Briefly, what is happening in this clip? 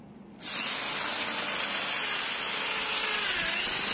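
Hand-held electric drill with a long bit boring down into the neck of a wooden vase, a loud rasping whine of the bit cutting wood.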